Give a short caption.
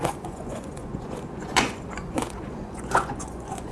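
Crisp crunching of fried, sugar-coated dried chili pepper chips (gochu-twigak) being bitten and chewed.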